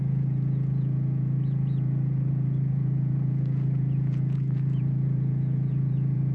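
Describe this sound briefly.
A loud, steady low mechanical hum, with a few faint sharp taps over it.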